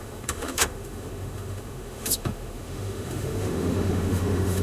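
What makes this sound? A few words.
truck engine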